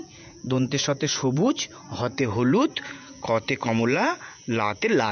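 A man's voice reciting the Bengali rainbow-colour mnemonic syllable by syllable, each word drawn out with a rising and falling pitch.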